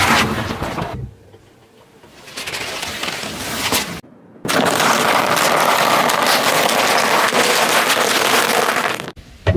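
Car tyre rolling over a row of crisp waffle ice-cream cones and crushing them, a dense crackling crunch lasting about four and a half seconds. It follows a shorter stretch of crackling from the tyre crushing something else, which fades out about a second in.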